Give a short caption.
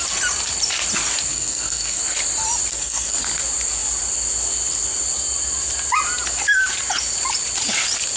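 Young dogs on leashes whimpering.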